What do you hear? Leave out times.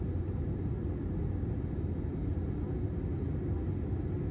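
Steady low rumble of airflow and IAE V2500 jet engines inside the cabin of an Airbus A321-231 airliner on approach, with a few faint clicks.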